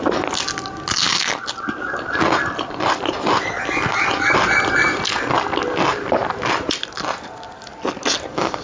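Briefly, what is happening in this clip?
Close-miked chewing and biting of rice and chicken curry eaten by hand, a dense run of small clicks and mouth sounds.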